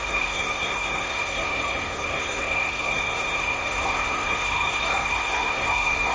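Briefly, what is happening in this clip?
Mitre saw running and slowly cutting through aluminium box tube: a steady high-pitched whine.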